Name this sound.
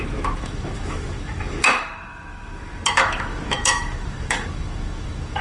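shop press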